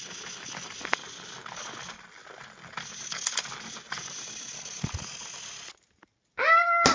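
Motorized Thomas & Friends toy train engine running along plastic track: a steady whirring of motor and gears with scattered clicks, which stops suddenly. Near the end comes a short vocal cry that rises and falls.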